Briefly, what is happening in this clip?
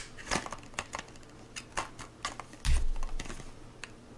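Stiff clear-plastic blister pack being sliced open with a folding pocket knife and pried apart by hand: an irregular run of sharp clicks, snaps and crackles from the plastic.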